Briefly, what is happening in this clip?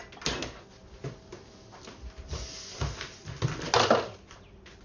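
Kitchen handling sounds: a string of knocks, clatters and rattles as a cupboard and dishes or other things are moved about.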